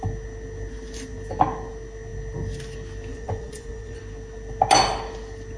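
Kitchen knife slicing a banana over a glass, with a few soft knocks and clicks and one sharper clink with a short ring about five seconds in. A faint steady hum runs underneath.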